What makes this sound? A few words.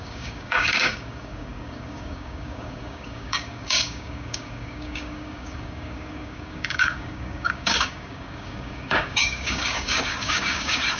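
mixing bowl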